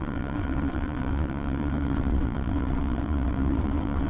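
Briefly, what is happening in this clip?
Honda Livo's 110 cc single-cylinder engine running steadily in third gear on the move, with a heavy low rumble of wind on the camera microphone.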